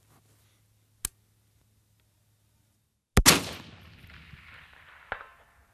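A single rifle shot from a Barrett REC10 AR-10 precision rifle, fired about three and a half seconds in, with a long echo rolling away after it. A short, sharp click comes about a second before.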